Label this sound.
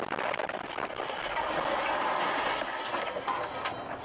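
vehicle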